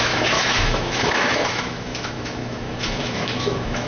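Bags of flour and oats being handled, with the packaging rustling and crinkling; the loudest crinkle comes about a second in, followed by fainter rustles.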